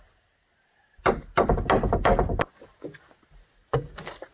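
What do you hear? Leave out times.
Hard wooden knocks and blows.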